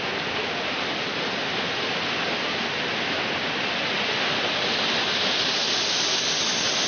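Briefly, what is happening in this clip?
Heavy typhoon rain pouring steadily.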